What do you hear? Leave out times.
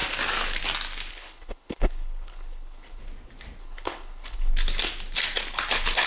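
Foil-wrapped baseball card packs being torn open and crumpled by hand: crinkling, tearing wrapper noise in repeated spurts.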